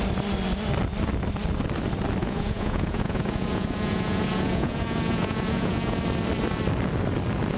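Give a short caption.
Multirotor camera drone's electric motors and propellers buzzing steadily, several pitches drifting slightly.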